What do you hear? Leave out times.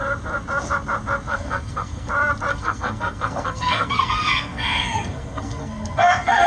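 Chickens clucking in quick rhythmic runs, broken by roosters crowing several times.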